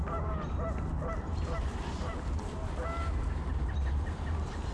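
Geese honking: a run of short calls, two or three a second, that die out about three seconds in, over a steady low rumble.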